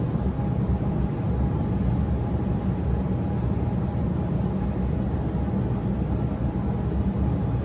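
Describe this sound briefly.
A steady low hum and rumble, like a fan or appliance running, with a faint steady tone above it. A few faint snips of grooming scissors trimming a dog's face fur.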